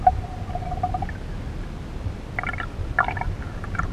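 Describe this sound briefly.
Underwater sound picked up by a GoPro in its waterproof housing in a spring-fed stream: a steady low rumble of water.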